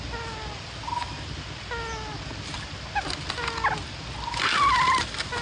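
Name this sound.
parakeet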